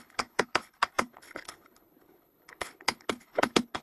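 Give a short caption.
Claw hammer tapping the zipper joints of 3D-printed plastic interlocking tiles to seat them together.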